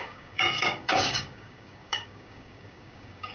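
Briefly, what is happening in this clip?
Metal cutlery and dishes clinking and scraping in irregular short knocks, some ringing briefly.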